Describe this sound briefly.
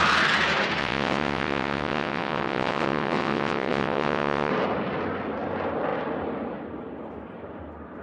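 Jet roar of four Northrop F-5E Tiger II jets flying past in close formation.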